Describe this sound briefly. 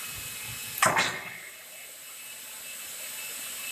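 Automatic pallet stretch-wrapping machine running with a steady mechanical hiss and whir.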